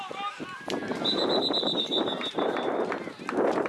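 A referee's pea whistle blown once, a trilling high tone starting about a second in and lasting nearly two seconds, blowing the play dead as the ball carrier is brought down in a pile-up. Spectators talk and call out around it.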